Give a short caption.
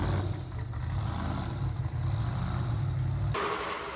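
Engine of a rat-rod pickup with open exhaust headers running loud and revving on a dirt track.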